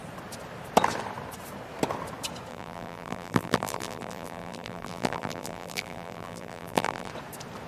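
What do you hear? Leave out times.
A long tennis rally.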